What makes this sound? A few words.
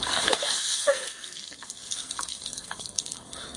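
water pouring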